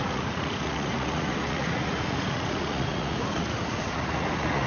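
Steady road traffic on a busy multi-lane avenue: cars, pickups and vans driving past close by.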